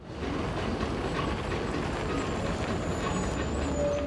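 A small city bus running at a roadside stop, its engine a low steady rumble under even street traffic noise.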